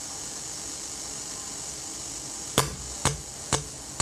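Steady hiss from a powered amplifier and speaker on an echo-mixer test bench, picked up close to the speaker. About three quarters of the way in, a run of sharp, evenly spaced clicks begins, about two a second.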